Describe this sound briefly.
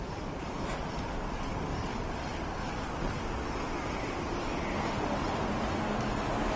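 Steady outdoor street noise heard while riding a bicycle.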